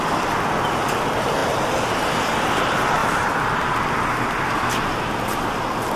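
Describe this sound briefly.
Steady hiss of light rain and wet surroundings, with a few scattered sharp ticks of drops striking an umbrella.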